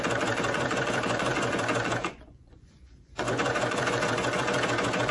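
Baby Lock cover stitch machine running at a steady fast stitch, sewing a reverse cover stitch seam. It stops for about a second midway, then starts again.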